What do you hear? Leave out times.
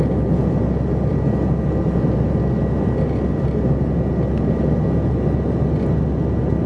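Steady cabin noise of a Bombardier CRJ700 in flight on approach: a dense rumble of airflow and its rear-mounted General Electric CF34 turbofans, with a thin steady whine above it.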